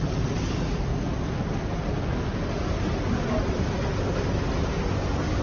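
Steady, even hiss of an aquarium hall's ambience, with faint, indistinct voices of other visitors.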